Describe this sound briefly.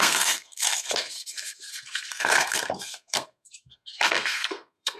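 Plastic wrapper of a basketball trading-card pack being torn open and crinkled by gloved hands, in several short bursts of crackling and tearing.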